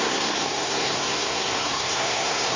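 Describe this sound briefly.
Cummins diesel engine of a Doosan 9/300 portable air compressor running steadily, a loud even rush of noise over a steady engine hum.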